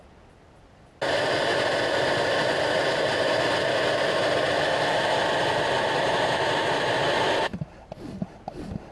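A cordless XR brushless blower switches on about half a second in and runs steadily for about six seconds, pushing air into an inflatable kayak, then cuts off sharply. A hand pump follows with quick strokes, about three a second, topping the kayak off to 2 psi.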